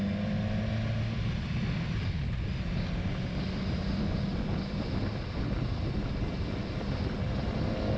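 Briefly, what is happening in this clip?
BMW motorcycle engine running while riding, heard from the bike itself with wind rushing over the microphone.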